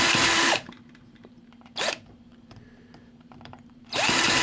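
Cordless drill spinning the flywheel of a model hit-and-miss engine to crank it: the drill whines until just under a second in and winds down, gives a short blip about two seconds in, and spins up again near the end. The engine does not catch, which the owner puts down to the needle-valve mixture setting not yet being right.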